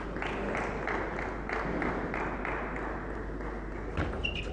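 Plastic table tennis ball bounced repeatedly, about three light pocks a second, as the server readies himself. About three and a half seconds in comes a sharper single pock of the ball being struck, then a short squeak of a shoe sole on the court floor.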